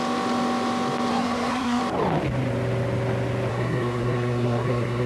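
Steady machine-like hum on an early sound-on-film recording, several tones at once. About two seconds in, it glides down in pitch and settles into a lower steady hum.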